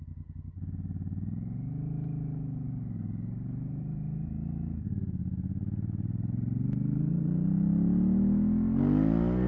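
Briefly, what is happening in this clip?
Honda CRF1000L Africa Twin's 998 cc parallel-twin engine heard from the saddle, accelerating and easing off again and again through the gears. Its pitch rises and falls several times.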